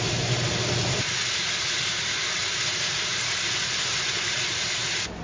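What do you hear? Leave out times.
A pot of kimchi stew boiling on an induction cooktop: a steady bubbling hiss full of small pops.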